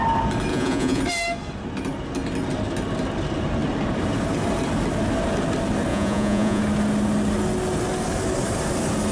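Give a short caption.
A train running.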